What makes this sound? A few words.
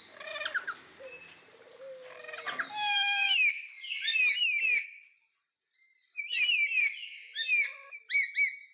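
lory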